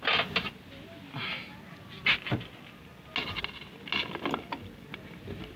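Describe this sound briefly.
Sliced vegetables tipped from a plate into a metal cooking pot: a handful of separate knocks and clatters, some with a brief metallic ring.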